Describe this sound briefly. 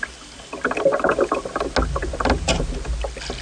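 Sharp knocks and clicks of a fishing rod and baitcasting reel being handled on a kayak.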